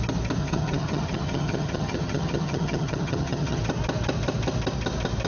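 Excavator-mounted hydraulic breaker hammering a concrete bridge parapet in rapid, even blows, with the excavator's engine running underneath.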